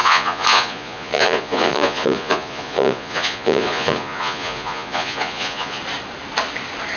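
Scissors snipping through thin cardboard in a few sharp cuts, followed by knocks as the scissors are put down on the table and the card is handled. The second half holds quieter handling sounds.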